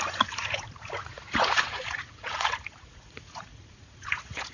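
Shallow muddy water sloshing and splashing in a series of short bursts as someone wades and gropes by hand through flooded grass.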